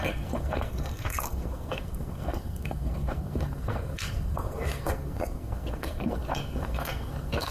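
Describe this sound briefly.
Close-miked chewing of mouthfuls of roti soaked in chicken curry, eaten by hand: a steady run of sharp mouth clicks.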